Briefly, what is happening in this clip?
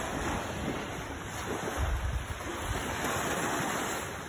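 Small waves breaking and washing up on a sandy shore.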